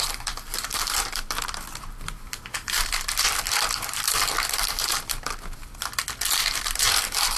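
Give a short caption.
Foil trading-card pack wrappers being torn open and crinkled, with cards handled between them.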